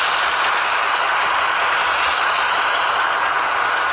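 HO scale model freight train running on the track: a steady rattle of small wheels on the rails.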